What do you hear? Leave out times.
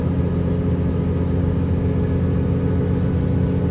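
Bus engine and road noise heard inside the cabin while cruising along a highway: a steady drone with several constant engine tones.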